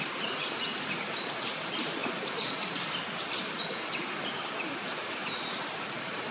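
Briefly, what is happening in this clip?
Outdoor woodland ambience.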